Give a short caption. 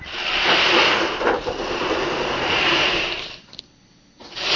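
Homemade tracked robot's electric drive motors and #25 roller-chain drive running as its treads scrub across carpet: a loud, steady mechanical whir with a few clicks, which the builder puts down to the chain slipping on the motor sprocket.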